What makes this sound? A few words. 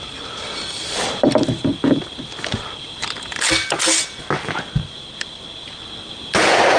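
golf ball launcher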